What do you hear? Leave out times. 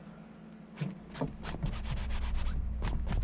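A kayak wheel cart's stainless steel tube frame and wheels knocking and clattering as it is handled and set down on a truck's back-seat floor.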